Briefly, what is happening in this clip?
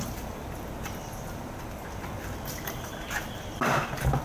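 Kitchen tap running and splashing into a steel sink as raw pork pieces are rinsed by hand.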